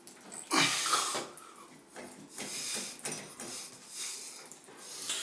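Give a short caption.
Locking pliers working a stuck Moen shower valve cartridge loose in the wall: short bouts of metal clicking and scraping as the brass stem is twisted and wiggled. Hard breaths of effort come several times between them.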